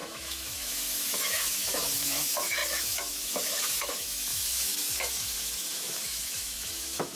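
Shrimp, onion, garlic and ginger sizzling steadily in hot oil in a nonstick frying pan as they are stirred. The stirring utensil gives sharp taps and scrapes against the pan every second or so.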